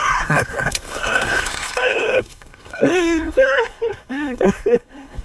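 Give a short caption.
A man's excited wordless shouts and grunts as he scrambles to land a hooked largemouth bass.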